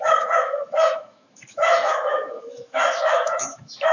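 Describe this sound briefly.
A short recorded singing voice played back through small computer speakers, thin with no low end. It comes in four brief phrases with gaps between them.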